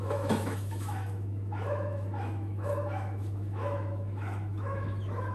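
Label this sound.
dog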